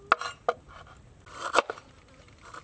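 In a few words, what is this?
knife chopping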